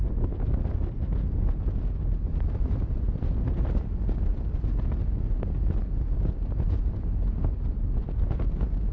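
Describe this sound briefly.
Wind buffeting the microphone of a camera riding on a moving vehicle: a loud, steady low rumble with no clear engine note.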